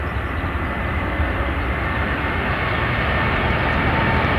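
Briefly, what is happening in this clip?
Boeing 777-300ER's twin GE90-115B turbofans at takeoff thrust as the jet accelerates down the runway, the noise growing steadily louder as it comes closer. Steady high tones sit over a deep rumble.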